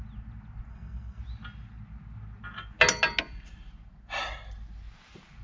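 A quick cluster of sharp, ringing metal clinks about halfway through, from wheel hardware handled by hand as a tractor's front wheel is fitted back onto its hub, followed a second later by a short scrape.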